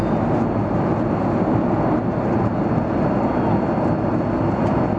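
Steady roar of a Boeing 737's engines and airflow heard from inside the passenger cabin in flight, an even noise with no break.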